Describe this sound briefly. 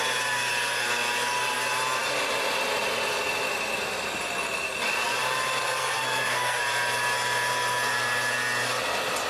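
Small electric saw with a concrete-cutting blade grinding through a concrete patio slab, running continuously with a whine that wavers as the load changes.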